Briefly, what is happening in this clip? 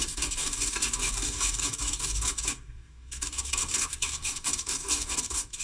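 Wire whisk stirring milk in a glass Pyrex measuring jug, its wires clicking rapidly against the glass, to dissolve sugar and instant yeast.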